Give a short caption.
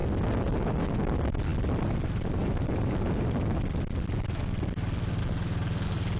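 Engine of a small wooden riverboat running steadily at cruising speed, heard loud and close from on board.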